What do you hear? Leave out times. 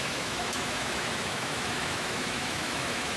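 Indoor fountain's water jets splashing into its pool: a steady, even rush of falling water.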